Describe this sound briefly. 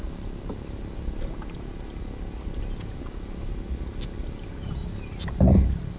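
Water lapping and sloshing against the hull of a small outrigger boat over a steady low rumble.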